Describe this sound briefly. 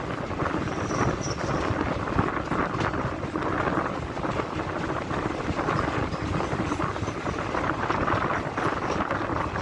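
Indian Railways DEMU (diesel-electric multiple unit) passenger train running along the line, heard from an open coach window: a steady rumble with continual clicking clatter of the wheels on the rails.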